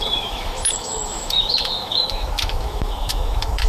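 A few sharp, irregular metal clicks and taps from hand tools working the bucket seat's rail bolts, with birds chirping faintly in the background.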